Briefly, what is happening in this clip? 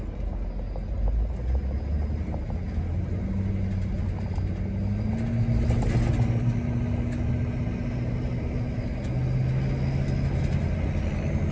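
A vehicle engine running steadily while driving, over road rumble.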